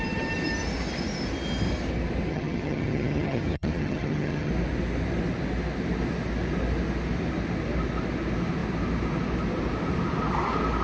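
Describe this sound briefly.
Long Island Rail Road electric commuter trains (M7-type cars) running through on several tracks, with a steady rumble of wheels on rail.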